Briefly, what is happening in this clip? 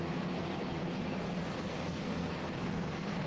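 Aircraft engines running steadily, a loud drone with a set of held tones.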